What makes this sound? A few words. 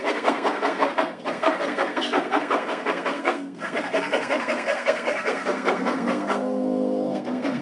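hand saw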